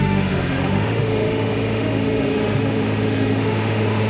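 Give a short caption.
Compact tracked skid steer loader's engine running steadily.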